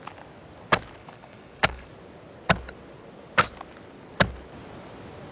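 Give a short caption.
A hatchet chopping a hole through lake ice for ice fishing.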